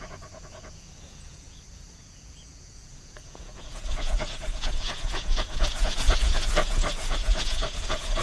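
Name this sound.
dog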